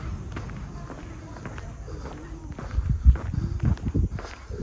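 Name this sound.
footsteps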